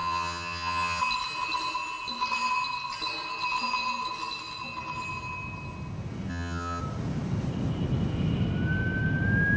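Ambient soundtrack: sustained, bell-like chiming tones that fade out about four and a half seconds in. They give way to a low, rushing noise with a single thin, high tone that wavers and glides slowly up and down.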